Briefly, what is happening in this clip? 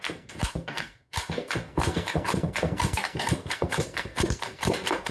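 Kel-Tec PLR-22 .22 LR pistol's action worked by hand again and again, a run of sharp metallic clicks and clacks as rounds are chambered and extracted one after another.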